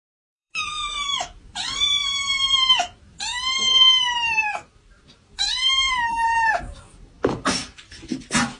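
Black-and-white kitten meowing four times, long high-pitched mews that drop in pitch at their ends. A few short, sharp noises follow near the end.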